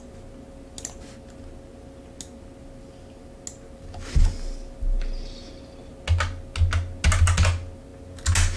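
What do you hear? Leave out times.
Computer keyboard typing and mouse clicks.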